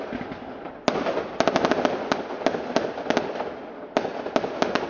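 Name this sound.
fireworks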